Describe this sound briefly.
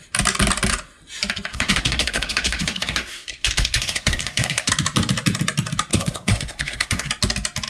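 Typing on a Keychron K3 low-profile mechanical keyboard with red linear switches.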